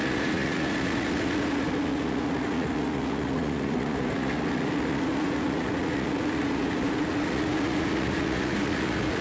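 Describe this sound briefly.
Snowmobile engine running loud while riding a snow trail, its pitch rising and falling with the throttle.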